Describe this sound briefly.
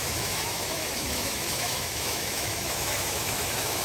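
Pond fountain jets of water falling back onto the pond surface: a steady, even splashing rush with no break.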